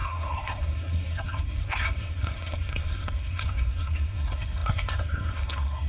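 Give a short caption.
Newborn cavoodle puppies suckling at their mother: faint wet clicks and smacks.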